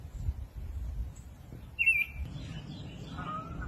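A songbird calling from a tree: one short, sharp chirp about halfway through, then faint lower whistled notes near the end, over a low outdoor rumble.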